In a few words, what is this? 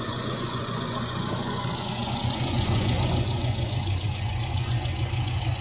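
car engine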